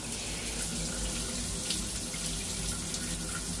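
Water running steadily into a tiled shower stall and down its floor drain, a flow test of the drain just snaked clear of a hair clog.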